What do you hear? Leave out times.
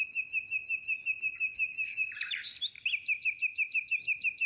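A songbird singing on and on in chirps and long trills of rapidly repeated notes.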